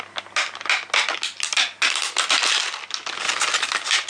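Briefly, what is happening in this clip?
Clear plastic clamshell pack crinkling and crackling in a run of irregular clicks as hands squeeze it and pry it open.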